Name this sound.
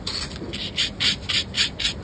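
paintbrush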